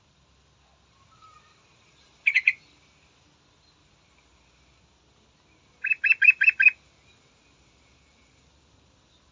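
Yellow-vented bulbul (trucukan) singing: a short bubbly phrase of about three quick notes about two and a half seconds in, then a faster run of about six clear notes about six seconds in.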